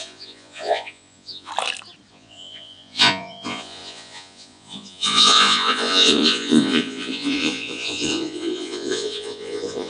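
Liquid being poured into a container for about five seconds, after a single sharp clink about two and a half seconds in.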